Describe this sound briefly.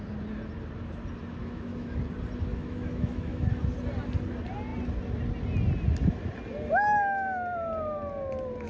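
A slow-moving parade fire engine passes with a steady low engine hum over crowd chatter.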